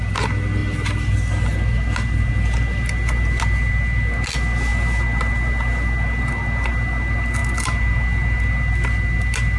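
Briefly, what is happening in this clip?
Scattered light clicks and taps from handling a phone's back glass and plastic playing-card spacers, about six of them.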